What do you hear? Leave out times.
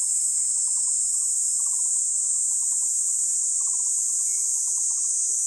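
Steady high-pitched insect trilling.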